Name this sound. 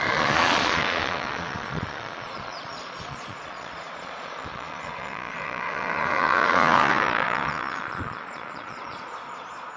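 car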